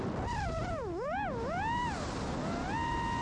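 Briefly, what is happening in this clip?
FPV quadcopter's electric motors whining as the throttle is punched and eased.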